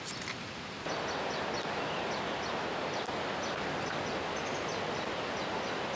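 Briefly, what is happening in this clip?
Leaves rustling and stems and roots crackling in a string of short sharp snaps as a ginger plant is pulled up by hand, over a steady outdoor hiss.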